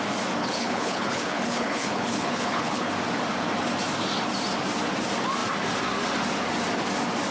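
Hands pressing and stretching a round of pizza dough on a stainless steel counter: a soft, steady rubbing over a constant low hum.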